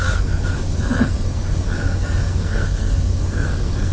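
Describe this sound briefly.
A sick person breathing and sniffling with a stuffed-up nose, in short repeated breaths, close against a pillow. There are a few soft clicks and a steady low hum underneath.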